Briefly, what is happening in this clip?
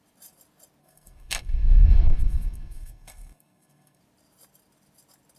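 Handling noise of pine-needle sprigs being pushed into wire in a glass vase.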